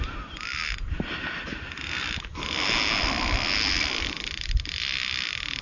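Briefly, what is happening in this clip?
Fishing reel's drag ticking in a fast ratchet as a hooked bull shark pulls line off, the drag just backed off.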